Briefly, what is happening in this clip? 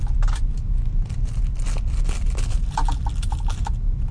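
Cardboard packaging and a thick plastic bag rustling and crinkling in irregular short bursts as a wrapped toy vehicle is lifted out of its box and handled.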